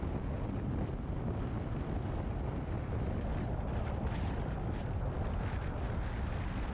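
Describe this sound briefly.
Steady road and wind noise of a car driving at highway speed, picked up by a camera in the moving car.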